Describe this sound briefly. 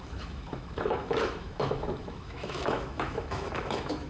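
Scattered plastic clicks, knocks and rustles as gloved hands work an electrical connector loose behind a car's headlight and bumper cover.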